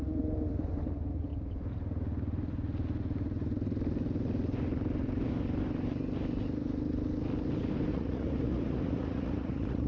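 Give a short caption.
Yamaha Raptor 700R ATV's single-cylinder four-stroke engine running while riding at a steady cruise, over a constant rush of road noise.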